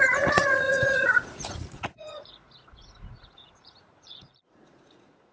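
A rooster crowing once: a single long held call of about a second and a half. Faint, scattered chirps of small birds follow.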